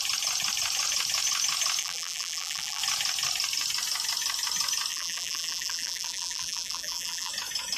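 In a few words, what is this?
car engine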